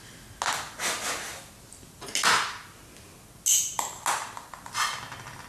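Handling sounds of hobby tools and small plastic model-kit parts at a desk: about half a dozen short scrapes and knocks, the loudest about two seconds in.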